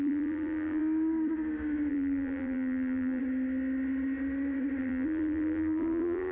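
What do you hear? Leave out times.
Alfa Romeo Racing Formula 1 car engine heard on board at a fairly steady, moderate pitch.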